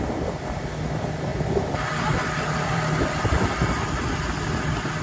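Motorboat under way: a steady engine drone under a rush of wind and water. The rushing grows louder about one and a half seconds in.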